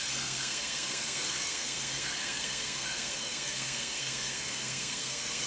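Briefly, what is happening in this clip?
Robot paint sprayer coating a car body in a spray booth: a steady hiss of spray and booth air, over a low hum that comes and goes.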